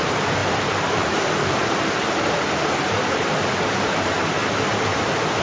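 Steady, unbroken rushing noise, like water running or wind across the microphone, with no distinct events.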